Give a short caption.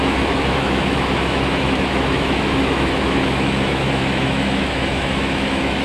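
Hose coil wrapping machine running, its film-wrapping ring turning around the coil: a steady mechanical hum with hiss.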